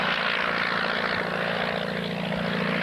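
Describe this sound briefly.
A de Havilland Gipsy Moth biplane's four-cylinder air-cooled Gipsy engine and propeller run steadily as the aircraft climbs out just after take-off. The engine holds one even note under a rushing propeller noise that swells and sweeps up and down in pitch.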